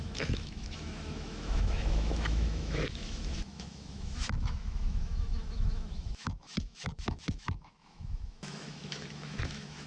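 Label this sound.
arrow impact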